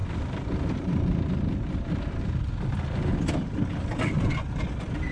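Low, gusty rumble of wind buffeting the microphone, with a few sharp clicks and knocks about three and a half to four and a half seconds in as mangrove branches and the aluminium boat are handled.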